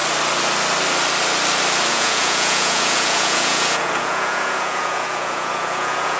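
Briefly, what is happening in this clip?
Unimanix ARH-4070GDCS hot-water pressure washer blasting a painted, rusty steel plate: a loud hiss of the high-pressure jet over the steady hum of the machine running.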